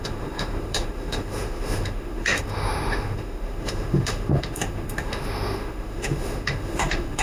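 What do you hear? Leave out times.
Metal teaspoon stirring a thick honey and pollen mixture in a small glass jar: faint, irregular light clicks of the spoon against the glass, a couple of them louder.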